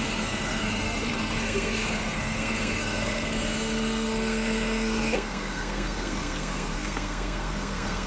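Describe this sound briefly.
Electric hydraulic pump motor of a two-post car lift running steadily while raising the car.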